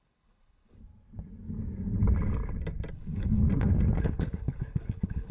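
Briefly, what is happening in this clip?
Plastic kayak hull being bumped and handled, heard through a camera fixed to its deck.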